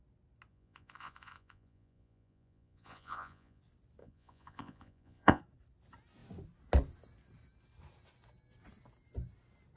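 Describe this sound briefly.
Small hard objects handled and set down on a work surface.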